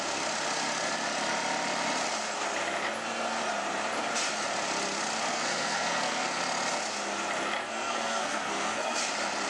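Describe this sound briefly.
Queensland sugar-cane train running.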